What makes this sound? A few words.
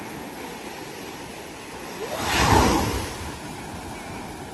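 sea waves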